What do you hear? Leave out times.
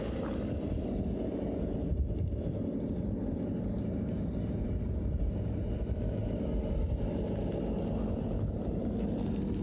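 Traxxas TRX-4 RC rock crawler's brushless motor and drivetrain running as it climbs a loose rock pile, with tyres crunching and scraping over the stones and a steady low rumble underneath.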